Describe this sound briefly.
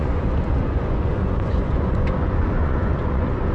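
Heavy rain on a city street with traffic running on the wet road.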